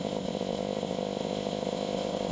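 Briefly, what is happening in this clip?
ScanEagle drone's small engine being turned over and run with a handheld electric starter pressed to the propeller hub: a steady, pitched motor drone that shifts in pitch.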